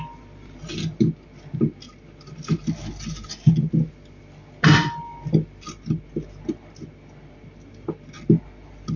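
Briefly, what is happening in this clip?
Apple chunks dropped by hand into a glass blender jar: four sharp knocks against the glass, each with a brief ring, and softer taps of pieces landing in between.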